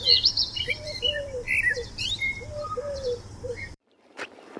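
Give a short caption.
A run of animal calls. First come some clicks and two short hissy bursts.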